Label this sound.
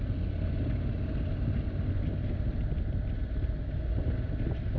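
motorcycle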